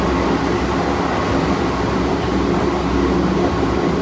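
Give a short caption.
Running sound inside a Kintetsu 1233 series electric railcar with VC43 VVVF inverter control. The wheels, traction motors and gears make a steady rumble and hum.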